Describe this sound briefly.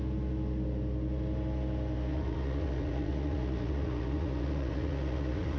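A front-mounted Krone EasyCut F 320 disc mower cutting grass, heard up close, with the Claas Arion 530 tractor driving it: a steady mechanical drone from the spinning discs and driveline, with the engine beneath.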